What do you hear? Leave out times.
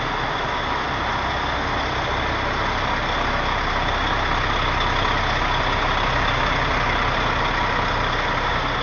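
DAF XF105 tractor unit's Paccar MX diesel engine idling steadily, a low even rumble with a steady high whine running alongside.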